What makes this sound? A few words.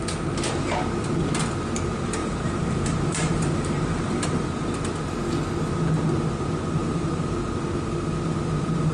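tubing handling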